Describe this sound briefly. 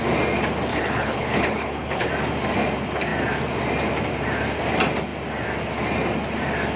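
Diesel machinery running steadily while fresh concrete pours down a chute into a steel tremie hopper on a bored-pile casing, with scattered rattling clicks.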